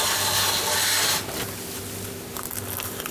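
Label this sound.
squeeze bottle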